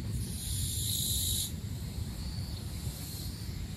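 A high, buzzing insect trill lasting about a second and a half, with fainter short calls after it, over a steady low rumble.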